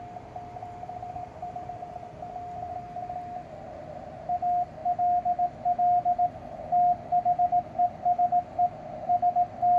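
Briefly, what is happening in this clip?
Morse code tone from a Yaesu ham transceiver's speaker: W1AW's ARRL bulletin in CW, a single steady-pitched tone keyed into dots and dashes over faint band hiss.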